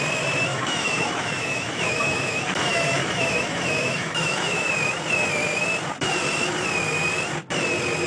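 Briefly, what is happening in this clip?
Cordless drill boring holes into plywood. Its motor whine dips in pitch and recovers over and over under load.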